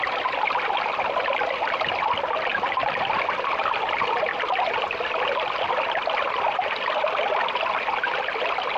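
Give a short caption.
Small rocky stream trickling and burbling steadily over stones, a busy, even run of water with many small splashes.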